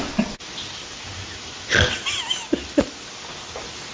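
A man's short chuckling laugh, then a single sharp knock about one and a half seconds in followed by a couple of faint clicks.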